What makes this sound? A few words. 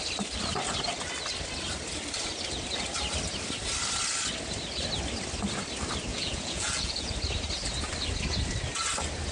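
shovel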